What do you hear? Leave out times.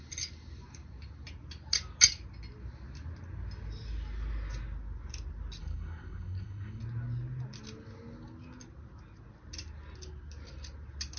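Metal hand tools clinking and clicking as a socket and ratchet are fitted and worked on a motorcycle's rear shock absorber mounting bolts, in scattered sharp knocks.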